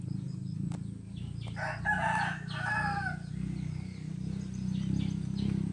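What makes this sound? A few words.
rooster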